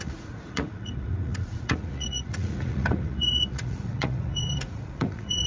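Handheld paint thickness gauge beeping as its probe is pressed to the car's body panels, each beep marking a reading taken: about five short high beeps, the later ones a little longer, with a few sharp ticks and a low steady hum underneath.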